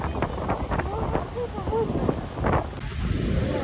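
Steady roar of Niagara Falls and its churning water, with wind buffeting the microphone. About three seconds in it changes abruptly to the rush of fast river rapids.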